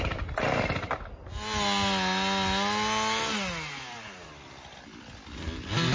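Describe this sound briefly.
Two-stroke chainsaw being pull-started: a few rough cord pulls.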